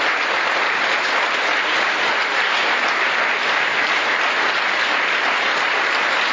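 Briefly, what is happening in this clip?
An audience applauding: a long round of steady clapping.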